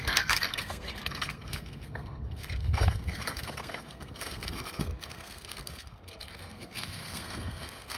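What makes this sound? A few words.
plastic bag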